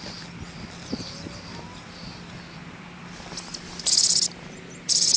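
An insect stridulating in two short, high-pitched buzzy bursts about a second apart near the end, over faint bird chirps in a grassy meadow.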